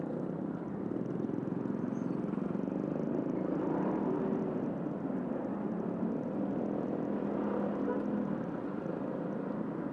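Motorcycle engine running at low speed through slow traffic, a steady rumble mixed with the noise of nearby cars and a truck.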